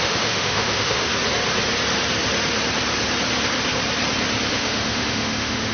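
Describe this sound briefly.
YBX218 wood chipper running loud and steady with a low machine hum, chewing a log fed in on its infeed conveyor.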